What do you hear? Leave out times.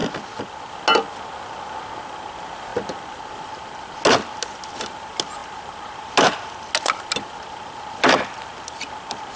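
Large cKc Voyager chopping knife striking a painted 2x4 in light, mostly wrist-driven chops: a run of sharp wooden knocks at irregular intervals, some in quick pairs.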